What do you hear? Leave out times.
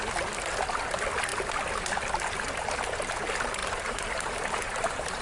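Steady running water like a small stream: an even rushing hiss dotted with many small trickles and splashes.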